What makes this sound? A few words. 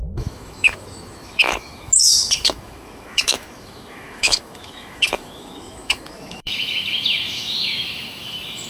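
cow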